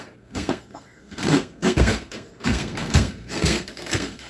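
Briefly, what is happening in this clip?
Someone moving about and handling things.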